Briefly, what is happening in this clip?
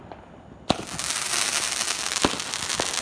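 Fireworks: scattered sharp pops and bangs.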